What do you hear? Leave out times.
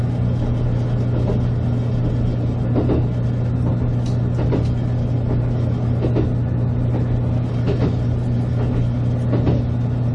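JR Kyushu 783 series electric limited-express train running, heard from the front of the train: a steady low hum with scattered, irregular clicks and knocks from the wheels on the track.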